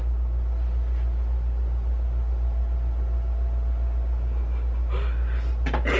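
Steady low-pitched hum with a faint even pulsing. Near the end come two brief noisy sounds, the second louder.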